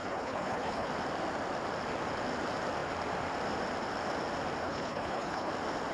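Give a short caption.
Sky Cruiser 2400 RC model plane's electric motor and propeller running steadily in cruise, recorded by its onboard camera, with a thin high whine over a constant rush of air past the airframe.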